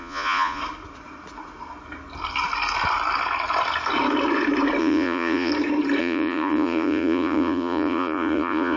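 Office water cooler dispensing water into a cup, the big bottle glugging as air bubbles rise through it. A few light clicks come first; the water starts about two seconds in, grows fuller about four seconds in and runs steadily until it stops near the end.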